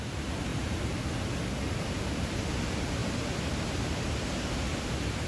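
Roar of a large waterfall: a loud, steady rush of falling water, heaviest in the low end.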